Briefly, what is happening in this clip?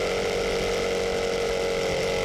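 Motorcycle engine running steadily.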